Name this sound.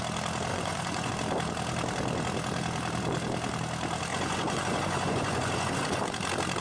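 gyrocopter engine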